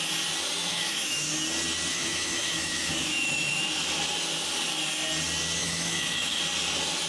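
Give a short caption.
Angle grinder with a sanding disc sanding a wooden pallet board, its whine drifting in pitch as it bears on the wood.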